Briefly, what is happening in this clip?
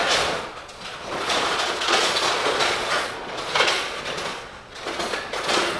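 Stainless steel plate armour and mail clinking and rattling as the wearer moves, turns with a sword and lifts his arms.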